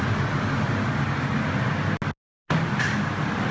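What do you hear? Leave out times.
Paint spray booth's ventilation fans running: a loud, steady rush of air.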